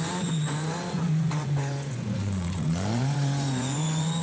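A small racing tractor's engine is held at high revs, drops off sharply about two-thirds of the way through, then climbs straight back up and holds. A thin high whine rises and falls above it near the end.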